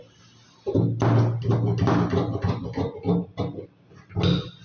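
Large tailor's shears cutting through blouse fabric along a marked line: a run of short crunching snips starting about a second in, with the loudest snip near the end.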